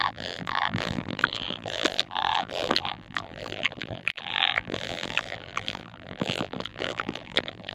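Close-up eating sounds of children eating with their fingers: irregular lip-smacking and chewing, short breathy sniffs and gasps, and scattered small clicks.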